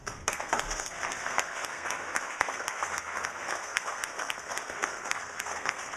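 Audience applauding: a roomful of people clapping, breaking out about half a second in and going on steadily.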